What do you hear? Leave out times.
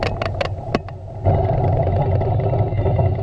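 Underwater explosion of a 40,000-pound shock-trial charge.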